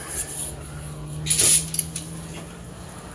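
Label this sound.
compressed air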